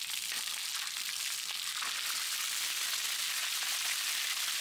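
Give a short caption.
Water gushing out of the opened drain at the foot of a steam engine's boiler and spattering onto wet concrete, a steady loud hiss and splash: the boiler being drained down.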